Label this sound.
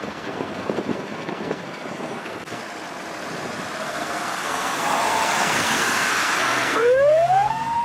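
siren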